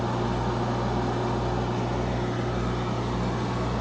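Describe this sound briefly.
Steady electrical hum of aquarium air pumps and filtration, with a faint hiss.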